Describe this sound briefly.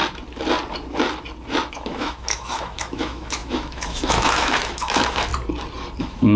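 Crunchy chewing of a Doritos Flamin' Hot tortilla chip: a run of crisp crunches.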